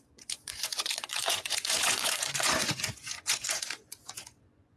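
A foil-and-plastic trading card pack wrapper crinkling and crackling as it is torn open by hand, a dense run of crackles that stops after about four seconds.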